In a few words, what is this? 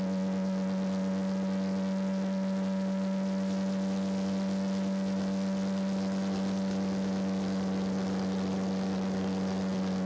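boat engine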